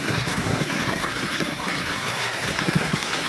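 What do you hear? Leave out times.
Vehicle riding along a rough dirt-and-gravel track: steady engine and road noise with wind buffeting the microphone.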